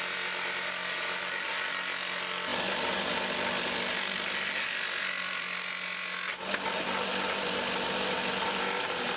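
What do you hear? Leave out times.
Old bench drill press running a homemade sanding drum, with wood pressed against it and sanded to a bevel: a steady motor hum under the rasp of abrasive cloth on wood.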